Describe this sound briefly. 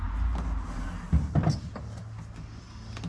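Hand-handling noise from fitting a perforated car headliner: scattered rustles, scrapes and short clicks as the fabric edge is pressed and tucked into the metal grippers around the door opening.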